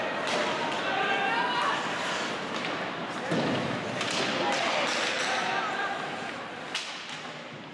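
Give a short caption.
Indistinct chatter and shouts from spectators at an ice hockey rink, with scattered sharp thuds and bangs of the puck, sticks and players hitting the boards and glass.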